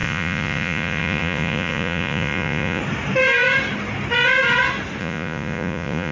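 HMT tractor's diesel engine running steadily while bogged in paddy mud, with two loud horn honks, a short one about three and a half seconds in and a slightly longer one about a second later.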